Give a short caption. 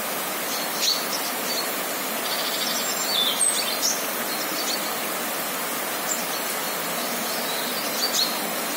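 Scattered short bird chirps over a steady background hiss.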